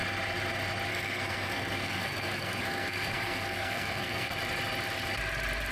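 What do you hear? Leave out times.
Homemade electric motor driving a small water pump, running steadily, with water gushing from the pump's outlet pipe.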